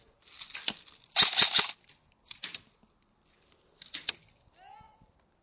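Airsoft guns firing in short sharp snaps: a single shot, a quick burst of about four, then pairs of shots.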